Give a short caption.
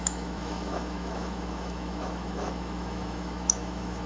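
A few small, sharp clinks of a miniature kitchen knife touching a small porcelain plate as it cuts into a stuffed cabbage, with faint soft sounds between them, over a steady low hum.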